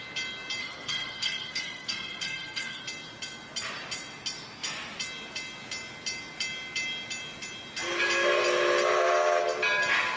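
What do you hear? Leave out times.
Steam locomotive sounding its chime whistle in four blasts.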